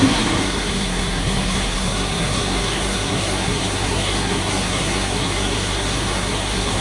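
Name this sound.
car engine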